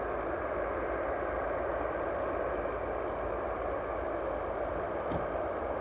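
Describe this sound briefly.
Steady cabin noise inside an Airbus A319-100 airliner: the even hiss and rumble of its jet engines and airflow.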